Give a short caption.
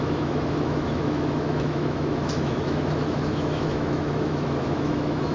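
Steady mechanical hum, a constant low drone that does not change, with a few faint clicks and knocks on top.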